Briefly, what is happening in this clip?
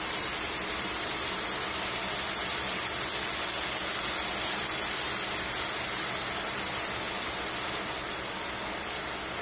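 A slice of pork sizzling in hot oil in a stainless steel pan.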